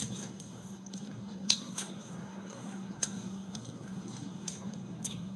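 Close-up chewing and crunching of raw salad vegetables, cucumber and greens, as a series of short sharp crunches, the sharpest a little under two seconds in, over a steady low hum.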